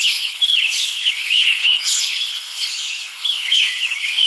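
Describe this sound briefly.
Songbirds chirping, many short high calls following one another without a break.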